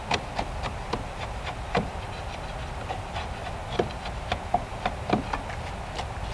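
Irregular light ticks and scrapes of a hand tool working timber at the base of a log wall, some strokes sharper than others, with no steady rhythm.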